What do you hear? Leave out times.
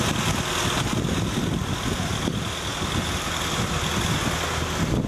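Street noise: a steady rumble of road traffic, with wind buffeting the microphone.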